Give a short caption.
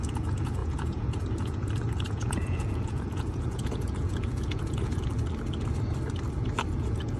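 Corgi puppy licking and lapping whipped cream out of a paper cup: a long run of quick, wet, irregular tongue clicks and smacks over a steady low hum in a car cabin.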